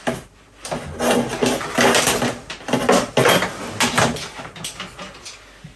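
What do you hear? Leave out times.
Knocks and clatter of the electric piano being handled after reassembly.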